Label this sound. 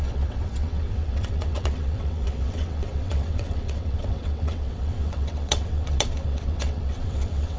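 screwdriver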